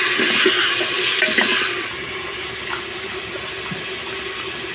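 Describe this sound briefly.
Cooking by hand with clay pots: sharp clicks and knocks as kohlrabi slices and whole spices drop into a clay pot over a steady watery hiss.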